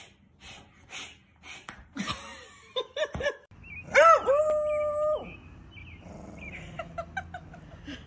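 A dog vocalising: short yelps, then a loud held howl-like note about halfway through, and wavering, rising whines near the end. Soft, evenly spaced rustling strokes, about two a second, come first.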